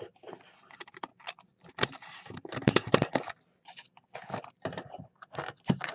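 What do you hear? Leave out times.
Kittens brushing and pawing against a webcam right at its microphone: irregular rustling, scraping and clicking of fur and paws on the camera.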